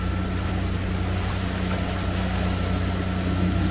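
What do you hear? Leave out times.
Small boat's Suzuki 60 hp outboard motor running steadily under way. Its steady hum sits under a constant rush of wind and water.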